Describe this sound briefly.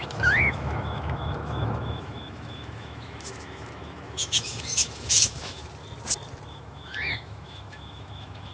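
Cockatiels and budgies chirping.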